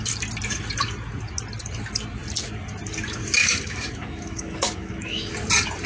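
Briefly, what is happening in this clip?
Water dripping and splashing, with irregular small wet clicks, as pieces of raw chicken skin are handled in a steel bowl over a pot of water.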